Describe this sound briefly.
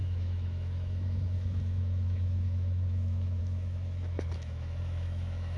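Lamborghini Huracán race car's V10 engine idling with a steady low drone as the car rolls slowly away, growing a little fainter.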